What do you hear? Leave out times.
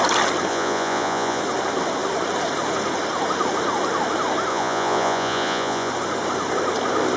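Steady outdoor ambience filled with many short chirping calls.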